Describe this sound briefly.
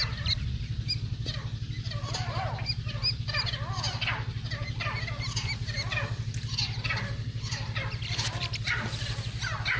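A brood of teetar (francolin) chicks peeping constantly, many short high calls overlapping, over a steady low hum.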